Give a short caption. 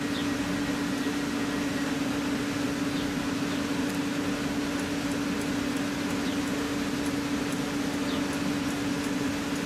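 Trenitalia Pop electric multiple unit (Alstom Coradia Stream) running slowly with a steady electric hum over a wash of noise.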